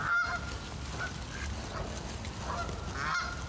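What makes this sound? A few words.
waterfowl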